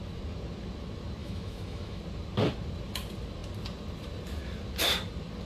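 Hard RC car parts being handled on a bench: one sharp knock about a third of the way in, a faint click, then two duller knocks near the end.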